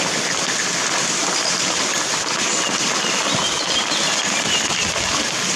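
Bicycle tyres crackling over loose gravel as a cyclist rides past close by, a dense patter of small sharp clicks.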